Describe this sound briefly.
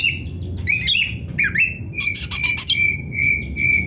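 Oriental magpie-robin (kacer) singing loudly in full voice, a varied string of whistled phrases, sharp chirps and harsh notes.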